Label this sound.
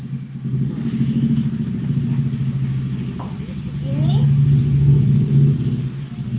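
engine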